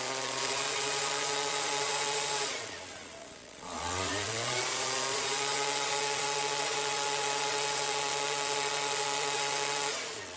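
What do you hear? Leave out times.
Two-stroke engine of a Poulan Pro gas leaf blower running.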